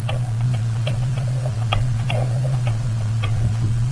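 Steady low electrical hum, with faint, irregular clicks of a stylus tapping on a drawing tablet while a formula is handwritten.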